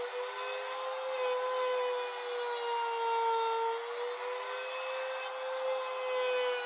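Compact trim router running in a flattening sled, its bit cutting across the face of a wooden slab: a steady high motor whine with cutting noise, the pitch sagging a little under load about halfway through.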